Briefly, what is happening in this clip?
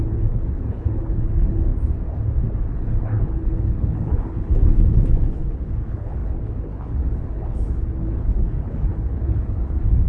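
Car driving along a road: a steady low rumble of tyres and engine.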